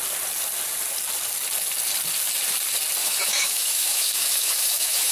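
Mustard oil poured into a hot kadai, sizzling steadily as it meets the hot metal, with one short click about three and a half seconds in.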